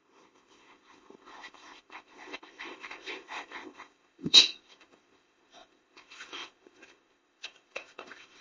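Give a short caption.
Paper and cardstock handled and rubbed by hand.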